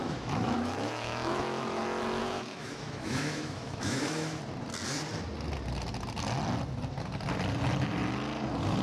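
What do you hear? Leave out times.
Rock bouncer buggy engine revving hard in repeated rising and falling bursts as the buggy climbs a rocky hill, with voices of spectators.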